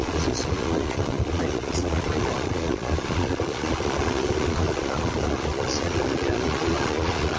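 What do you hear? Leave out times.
Steady low rumbling noise of air buffeting the phone's microphone.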